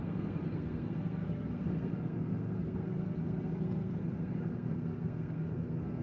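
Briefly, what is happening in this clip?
Intercity bus engine and road noise droning steadily, heard from inside the cabin at highway speed.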